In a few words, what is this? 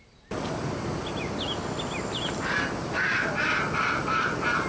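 birds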